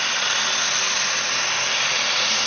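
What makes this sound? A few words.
tractor engine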